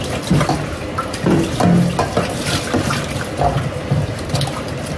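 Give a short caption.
Kitchen tap running water into a sink, with dishes or utensils clattering and knocking several times.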